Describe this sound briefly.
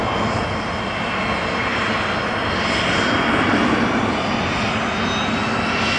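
Cessna Citation CJ4 business jet's twin Williams FJ44 turbofans running at taxi power.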